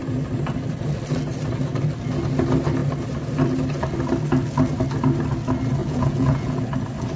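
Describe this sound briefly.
Meat grinder motor running with a steady low hum, while hard candy-coated chocolates click and rattle as they are stirred by hand and crushed through the grinder.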